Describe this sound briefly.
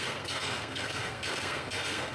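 Power loom running.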